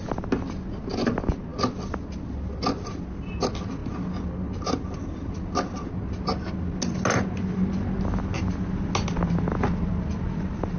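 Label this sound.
sewing machine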